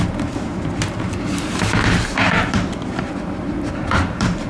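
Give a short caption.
Sharp plastic clicks and scrapes, a dozen or so at irregular intervals, as a plastic opening pick is worked along the seam of a Samsung Galaxy Tab A 2016 tablet's casing, prying the back cover loose.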